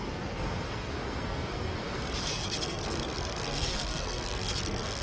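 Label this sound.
stream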